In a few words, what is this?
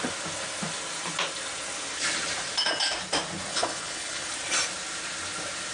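dishes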